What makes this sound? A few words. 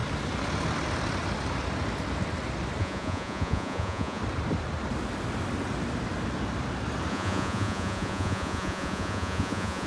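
road traffic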